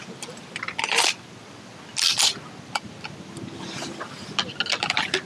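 Metallic clicks and clacks of a CZ SP-01 pistol being loaded and handled: magazine seated and slide worked, with the loudest double clack about two seconds in and a quick run of lighter clicks around five seconds.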